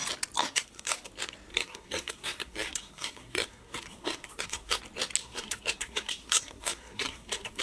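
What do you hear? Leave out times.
Close-miked chewing of a person eating: a dense, irregular run of quick mouth clicks and crunches.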